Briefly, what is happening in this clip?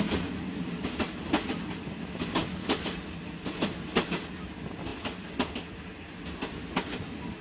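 Moving passenger train heard from inside the carriage: a steady rumble with repeated sharp clacks of the wheels over the rail joints.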